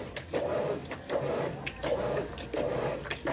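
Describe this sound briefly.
GE 15 kg top-load washing machine agitating a load of towels in a high water level.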